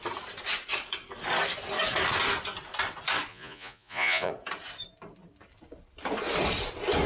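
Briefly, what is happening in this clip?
Metal clanks, knocks and rattles from a steel-framed field drag being hitched to a utility vehicle's rear hitch.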